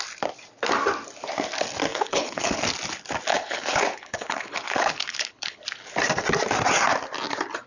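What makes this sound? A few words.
card pack wrapper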